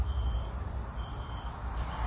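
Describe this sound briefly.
Insects chirping outdoors.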